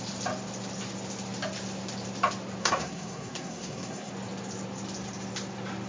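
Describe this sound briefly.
Garlic sizzling in olive oil in an electric skillet as it fries toward browning, with a metal spatula clicking and scraping against the pan now and then as it is stirred.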